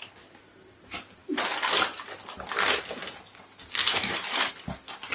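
Clear plastic bag around a laptop crinkling and rustling as it is handled, in irregular bursts that start after a quiet second or so.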